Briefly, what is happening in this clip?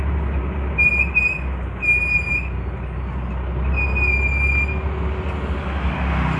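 Owner-type jeep's engine and road noise heard from inside the cabin while driving slowly, a steady low rumble.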